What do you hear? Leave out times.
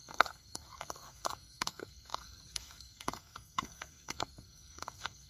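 A metal spoon scraping and clinking against a bowl and an aluminium camping pot as diced food is spooned into the pot.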